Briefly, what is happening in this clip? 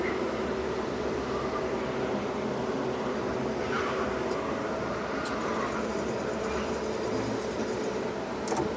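Lift Hero CPD30 lithium-ion electric forklift at work.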